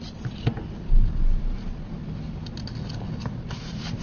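Soft paper handling: light clicks and rustles of a paper sticker being handled and pressed onto a sketchbook page, with one dull low thump about a second in.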